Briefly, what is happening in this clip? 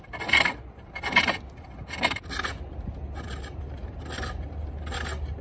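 Hook tool cutting a spinning wooden bowl blank on a foot-powered pole lathe.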